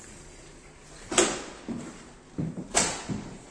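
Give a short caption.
Hands slapping large plastic arcade push buttons on a reaction-game wall.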